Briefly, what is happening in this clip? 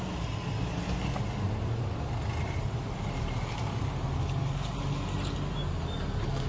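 A car engine running nearby, a low steady drone whose pitch shifts now and then. A few sharp knocks sound over it.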